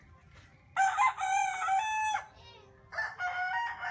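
Rooster crowing loudly and close by, twice: one crow about a second in, and another starting about three seconds in.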